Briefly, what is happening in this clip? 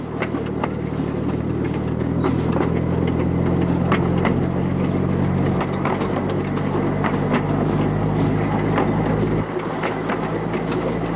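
A 15-inch gauge miniature railway train running, heard from an open passenger coach: wheels clicking and rattling over the rails, with a steady engine hum from the locomotive ahead that changes pitch a few times.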